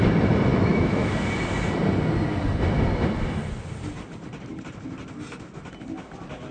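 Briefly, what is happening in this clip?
Steady loud rush of blown air with a faint high whine at a shopping-centre entrance door, typical of the air curtain over the doorway.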